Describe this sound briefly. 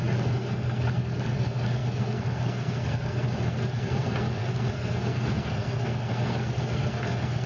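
Case IH 2388 grain combine's diesel engine and threshing machinery running loud and steady as the combine cuts and threshes wheat, drawing close and passing by.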